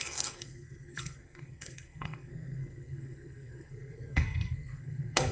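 Small salted shrimp tipped from a plastic colander into a pot of hot water for scalding: a brief soft splash and patter, then a few light clicks and knocks of the colander against the pot, over a faint low hum.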